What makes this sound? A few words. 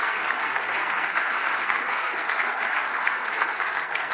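applause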